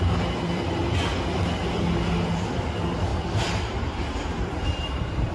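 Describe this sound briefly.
Subway station ambience.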